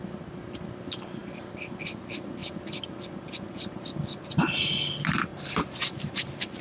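Small paintbrush scratching and dabbing against a textured terrain column in a quick run of faint strokes, about three or four a second. A little past the middle comes a brief rustle, then two louder knocks.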